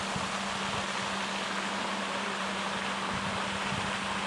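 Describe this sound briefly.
Pond fountain spraying and splashing: a steady, even hiss of falling water, with a faint constant low hum under it.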